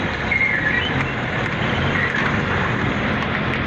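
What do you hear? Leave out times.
Fishing boat's engine running steadily at a constant pitch, with the wash of water and deck noise around it.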